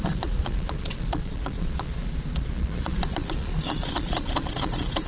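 Camera autofocus motor clicking as it struggles to focus: rapid, uneven clicks several times a second over a low steady hum.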